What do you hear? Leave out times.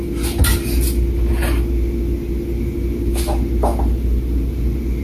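Metal canning jar lifter clinking against hot glass pint jars as they are lifted out of the pressure canner and set down on a towel: scattered light clicks and knocks.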